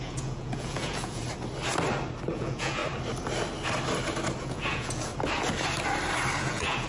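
Cardboard mailer box being cut open with scissors and handled: a sharp click about one and a half seconds in, the loudest sound, then scraping and rustling of cardboard with a few lighter clicks as the lid is worked open. A clothes dryer hums steadily underneath.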